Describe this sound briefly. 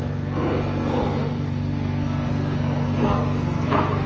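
Pigs grunting and squealing in short calls now and then, over a steady low mechanical hum.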